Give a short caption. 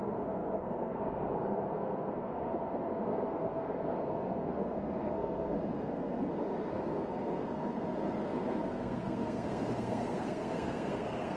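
A CAF AS-2014 metro train on the neighbouring track approaches through the tunnel and passes close by, over a steady loud rumble.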